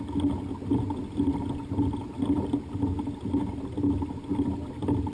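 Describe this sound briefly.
Pedal-drive kayak under way.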